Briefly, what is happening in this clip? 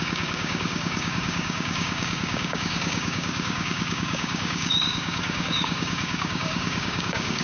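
A steady low engine hum, with a few faint separate clicks of knife blades on thick wooden chopping boards as raw chicken legs are cut open and deboned.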